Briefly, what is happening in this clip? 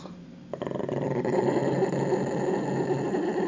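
Pekingese growling to guard a chicken bone: a short growl, a brief break.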